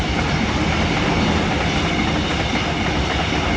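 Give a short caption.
Double-deck electric suburban train of Sydney Trains passing close by: wheels running on the rails, with a faint high steady whine over the noise.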